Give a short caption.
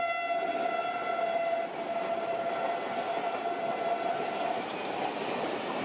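Diesel-hauled express passenger train passing at speed.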